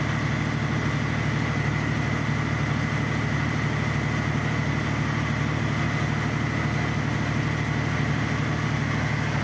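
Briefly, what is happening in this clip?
Caterpillar diesel generator set running steadily at governed speed.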